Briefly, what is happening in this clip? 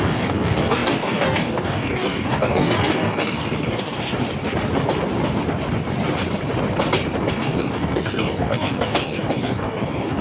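Moving passenger train heard from an open window of one of its coaches: a steady rumble of wheels on the rails and rushing air, with irregular clicks and clacks as the wheels pass over rail joints.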